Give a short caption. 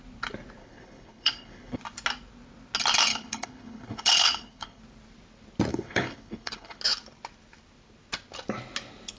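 Irregular metallic clinks, scrapes and knocks as a Burg Wächter Alpha Titan 900 steel padlock is handled and worked on during disassembly.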